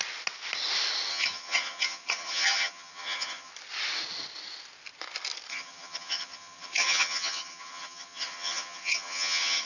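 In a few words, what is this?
pruning shears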